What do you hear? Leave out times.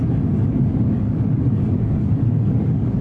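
Steady low roar inside the cabin of an Airbus A350-900 on final approach, from its Rolls-Royce Trent XWB engines and the airflow past the fuselage, with a faint steady hum.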